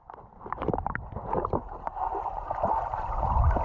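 Underwater sound picked up by a submerged GoPro: scattered clicks and bubbling, with a muffled rush of water growing louder toward the end.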